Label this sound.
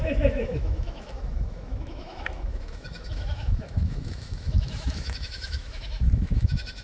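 goat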